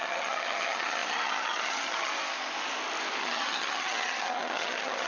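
Dirt-track stock cars racing, several engines running together at speed in a steady, loud drone.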